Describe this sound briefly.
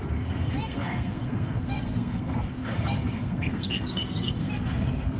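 Black swan giving short honking calls.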